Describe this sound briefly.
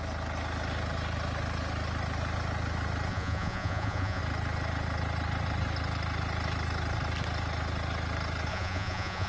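Hyundai Terracan SUV's engine running steadily at low revs as the truck crawls slowly through a cross-axle ditch.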